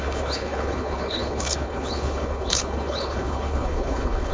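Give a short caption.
Steam locomotive approaching, its low rumble growing.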